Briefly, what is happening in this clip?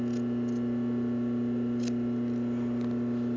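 Scissors snipping through sweatshirt knit in short, irregular cuts, trimming back one layer of seam allowance.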